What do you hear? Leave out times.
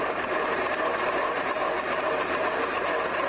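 Steady running noise of pottery-workshop machinery.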